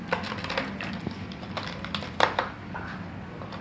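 Hands handling a glass laser tube in its cardboard box and foam packing: scattered light clicks and knocks, with a louder knock about two and a half seconds in.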